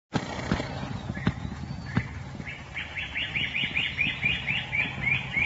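A bird singing a quick run of short repeated high notes, about four a second, through the second half. Earlier there are three sharp clicks, each about three-quarters of a second apart, over a faint steady low hum.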